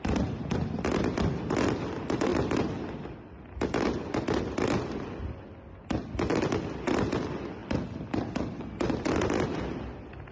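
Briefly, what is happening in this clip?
Fireworks display.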